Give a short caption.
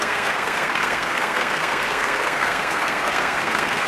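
Large audience in a concert hall applauding steadily.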